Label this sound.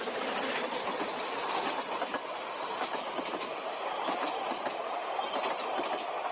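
steam train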